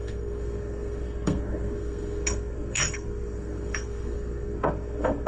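Small glass bottles knocked and clinked against a countertop and each other, about nine sharp irregular knocks bunched toward the end, some with a brief glassy ring, over a steady hum.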